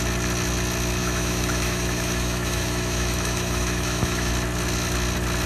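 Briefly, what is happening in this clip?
Aquarium pump humming steadily, a constant low electrical drone.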